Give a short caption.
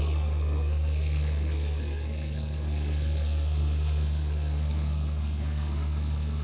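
Departing Rajdhani express train passing close: its electric locomotive and diesel luggage, brake and generator car go by with a loud, steady low hum.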